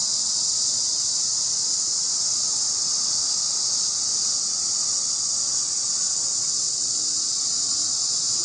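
Steady, unbroken high-pitched buzzing of an insect chorus, such as cicadas or crickets in the trees.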